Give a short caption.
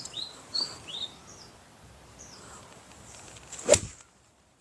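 An iron striking a golf ball off fairway turf.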